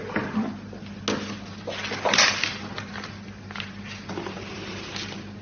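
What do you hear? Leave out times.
Scattered knocks, clicks and rustling from objects and a cable being handled on a desk, over a steady low hum.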